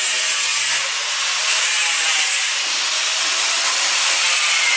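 Abrasive sanding on the Land Cruiser's steel body: a steady, rough rubbing hiss that eases slightly about a second in and again near three seconds, the work of taking the body back to find rust.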